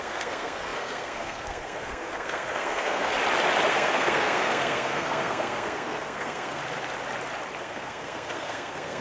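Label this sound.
waves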